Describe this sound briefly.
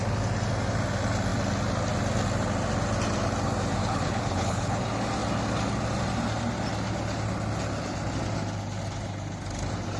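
Mahindra tractor diesel engines running steadily under load while pulling small round balers through paddy straw, with the balers' pickup and chamber machinery working.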